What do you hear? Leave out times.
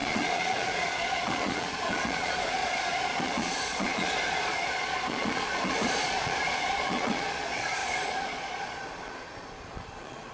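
A Chinese SS8 electric locomotive and its 25T passenger coaches pass close by at speed. The wheels click over the rail joints again and again over steady high-pitched tones.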